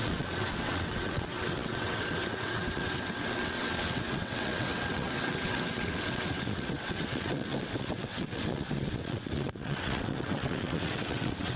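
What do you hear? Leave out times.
Rushing river water and wind buffeting the microphone aboard an inflatable raft on the river, with a faint steady hum underneath.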